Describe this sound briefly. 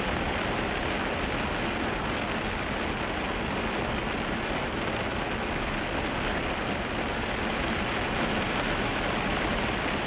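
Steady hiss of a car driving in the rain, heard from inside the cabin: tyres on wet asphalt and rain on the car.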